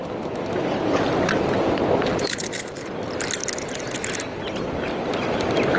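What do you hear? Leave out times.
Steady rush of a flowing river.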